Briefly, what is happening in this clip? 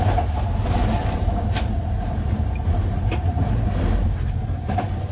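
Sleeper train running.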